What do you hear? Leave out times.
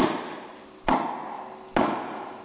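Big hammer striking a block of wood held against the brake drum of a Centurion tank gearbox.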